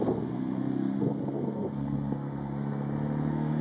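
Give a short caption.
Boat engine running steadily during an effort to pull a grounded boat off a sandbar.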